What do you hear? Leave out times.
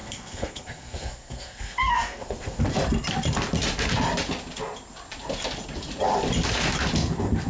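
A mini bullmastiff and a puggle playing rough: scuffling, thumps and knocks of paws and bodies.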